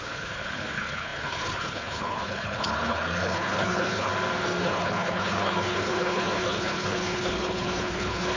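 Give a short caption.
Heavy diesel earthmoving machines, a tracked bulldozer and a wheel loader, running on the beach sand.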